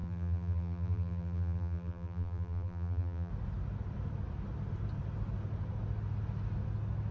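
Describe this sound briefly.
1954 Chevrolet's engine and road noise heard from inside the cabin while driving.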